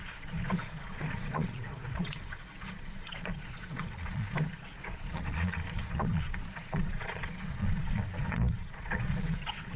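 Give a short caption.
Paddling on open water heard at the waterline of a sprint canoe: irregular splashes and slaps of water close by, over a steady low rumble.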